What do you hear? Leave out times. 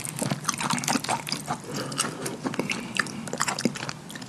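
Utensil digging through gooey, cheese-topped lasagna in a foil pan: a fast run of wet, sticky clicks and squelches as the melted cheese is pulled into strings.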